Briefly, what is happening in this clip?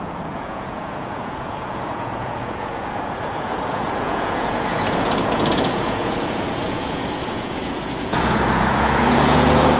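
Heavy truck's diesel engine pulling through the gears in street traffic, its note climbing and dropping at each shift.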